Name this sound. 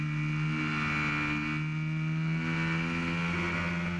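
motorcycle engine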